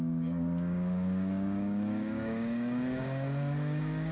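Tuned BMW turbocharged straight-six under hard acceleration, its engine note climbing steadily in pitch as it pulls through a gear.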